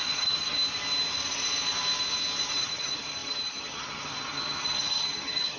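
Sliding table saw running, its spinning blade giving a steady high-pitched whine over a hiss. The whine stops a little before the end.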